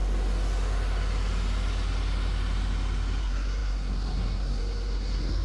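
HAMM 311D single-drum road roller's diesel engine running steadily close by as the roller drives over loose soil, a constant deep engine noise.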